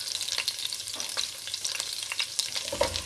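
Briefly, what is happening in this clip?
Chopped garlic sizzling in hot oil in a kadhai while a ladle stirs it, scraping and tapping against the pan.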